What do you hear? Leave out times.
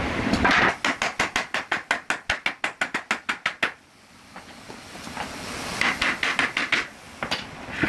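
Wooden pallet boards being pried off with a steel pry bar: sharp knocks and clatter of wood.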